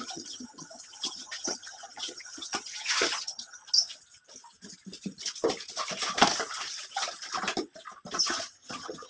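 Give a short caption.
Running water splashing into a small glass fish tank while it is scrubbed by hand with a sponge, no soap, with irregular knocks and scrapes of the glass and basin.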